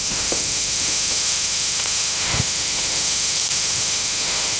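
Pork patties sizzling steadily on a hot cast-iron griddle plate, with one sharp click about three and a half seconds in.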